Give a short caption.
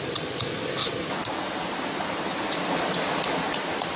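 Stone pestle pounding chillies and garlic in a coconut-shell bowl.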